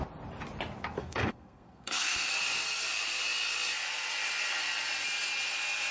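Ridgid cordless circular saw cutting through a sheet of plywood: the blade's steady whine and rasp start suddenly about one and a half seconds in and carry on without a break. Before it starts there are a few short knocks as the saw and board are handled.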